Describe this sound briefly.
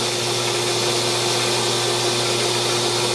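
Grizzly G0602 CNC-converted metal lathe running, turning a titanium bar with a TiN-coated insert while chips curl off the part. A steady machine hum with one constant tone and a hiss throughout.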